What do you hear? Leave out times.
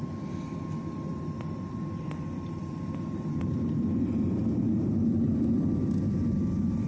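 Steady jet engine noise heard inside the cabin of a Boeing 737-900ER.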